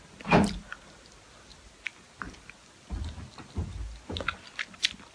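Close-up eating sounds from a person biting into and chewing a sauced chicken wing: soft, uneven chewing with small wet mouth clicks and smacks. One louder, brief sound comes about half a second in.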